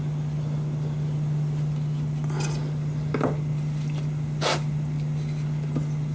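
Hand tools handled on a workbench: a taper-pin reamer in a T-handle tap wrench is drawn out and set down, with a light scrape about two and a half seconds in, then a sharp metal click and, about a second later, a short knock. A steady low hum sits underneath.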